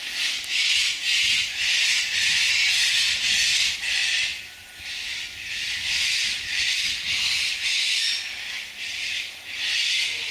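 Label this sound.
cockatoo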